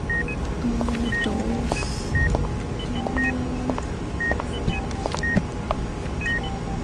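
Hospital patient monitor beeping steadily, one short high beep about once a second, over low ward room noise.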